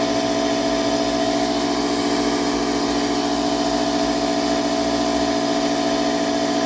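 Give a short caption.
A short hiss.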